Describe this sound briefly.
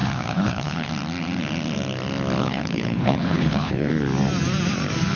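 Several motocross dirt bikes' engines revving hard, their pitch rising and falling over and over as the riders open and close the throttle through the corners.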